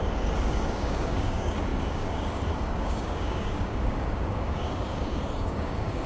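Steady low rumble and hiss of city ambience, with no distinct events standing out.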